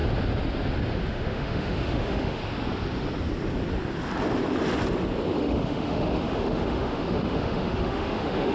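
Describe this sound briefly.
Ocean surf breaking and washing up a beach, with wind rumbling on the microphone.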